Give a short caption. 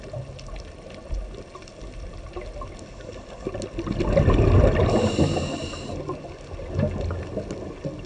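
A scuba diver's exhalations through the regulator underwater.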